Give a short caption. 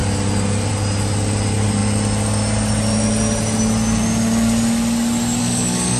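First-gen Cummins 5.9 L 12-valve turbo-diesel straight-six pulling hard under acceleration from inside the cab, its note climbing steadily. A high turbo whistle rises in pitch over it.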